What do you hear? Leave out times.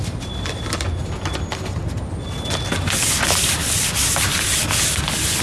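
Hand sanding a stripped teak tabletop with 220-grit sandpaper on a sanding block.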